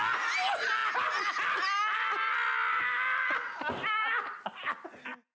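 Men laughing loudly and hard, with a long high-pitched held laugh in the middle, breaking into shorter bursts and cutting off suddenly about five seconds in.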